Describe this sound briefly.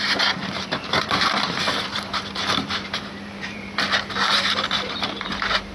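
Handling noise.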